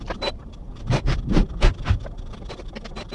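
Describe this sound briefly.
Epson ink-tank printer running a power ink flushing cycle, sped up: a quick, irregular string of mechanical clicks and ticks from the printhead cleaning mechanism.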